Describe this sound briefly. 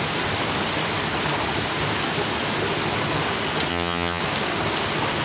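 Small waterfall and rocky stream cascading over stones: a steady, unbroken rush of water.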